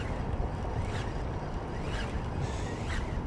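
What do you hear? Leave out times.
Baitcasting reel being cranked to retrieve a crankbait.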